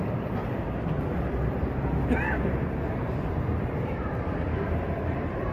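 Crowd murmur and chatter in a large, busy hall, with one short raised voice about two and a half seconds in.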